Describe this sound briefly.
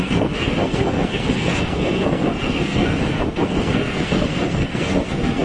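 Passenger train running on the line, heard through an open coach window: a steady rumble of wheels on rails, with a faint high whine that comes and goes.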